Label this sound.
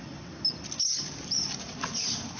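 monkey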